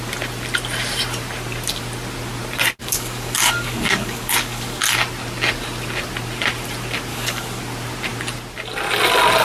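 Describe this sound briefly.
Close eating sounds of a person eating rice and jengkol stew by hand: chewing with scattered crunches over a steady low hum.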